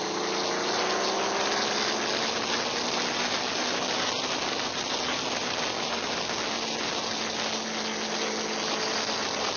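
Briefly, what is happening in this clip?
Racing motorcycle's engine running at speed under heavy wind rush on the microphone, its pitch sliding slowly down and back up several times as the throttle changes.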